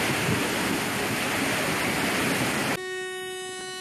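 A passenger train rushing through floodwater, a loud steady wash of spray and rumble. About three seconds in this cuts off, and a locomotive horn sounds one long, steady blast.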